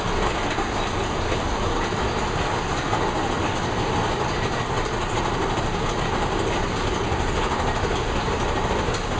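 Big Thunder Mountain Railroad mine-train roller coaster cars running along the track, giving a steady rumble and clatter.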